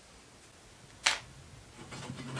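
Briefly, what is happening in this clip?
Irregular metallic clicks, taps and clinks as the brass parts of a small model steam boiler are handled and fitted back together by hand.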